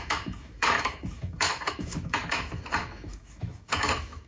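Uneven run of sharp clicks, about two or three a second, as a T-handle winding key is turned in the Trend T14 router's through-table height adjuster.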